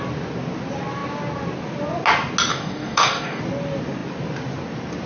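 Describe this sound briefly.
Metal spoon clinking against a dish.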